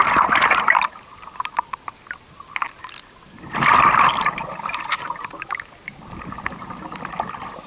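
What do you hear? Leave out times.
Scuba diver breathing underwater.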